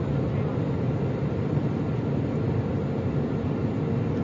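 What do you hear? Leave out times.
Steady engine and air noise inside an airliner's passenger cabin: a constant rush, strongest in the low end, that does not change.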